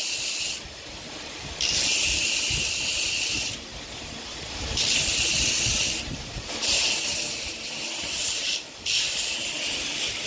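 Belt grinder's abrasive belt grinding a wooden knife handle with metal pins: a high hiss in five passes of one to two seconds each, with short breaks between them as the handle is pressed on and lifted off.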